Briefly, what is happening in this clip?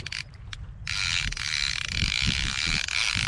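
Okuma trolling reel working against a hooked fish during the fight.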